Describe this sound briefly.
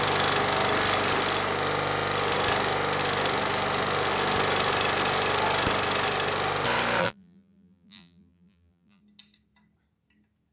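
Bench grinder running with a steel scissor blade held against its grinding wheel: a loud, steady grinding hiss over the motor's hum.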